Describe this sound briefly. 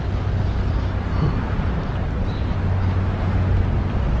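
City street ambience.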